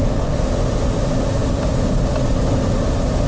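Steady low rumbling background noise, with a faint click about two seconds in.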